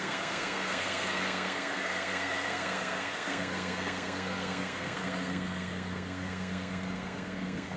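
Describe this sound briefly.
Kubota DC70 rice combine harvester running steadily under load while harvesting: a diesel engine hum with the clatter and rush of the cutter and threshing mechanism.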